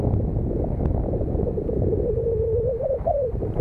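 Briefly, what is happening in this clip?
Wind buffeting a head-mounted camera's microphone high on a steel lattice tower, a dense rushing noise.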